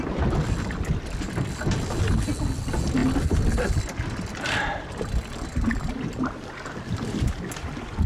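Wind buffeting the microphone aboard a fishing boat at sea, in gusts, over the noise of the boat and water. A brief hiss comes about four and a half seconds in.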